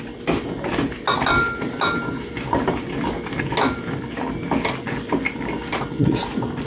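Cut okra pods being tossed by hand in a ceramic bowl to coat them in oil: scattered light clicks and knocks of pods and fingers against the bowl. A couple of the knocks, about one to one and a half seconds in, ring briefly.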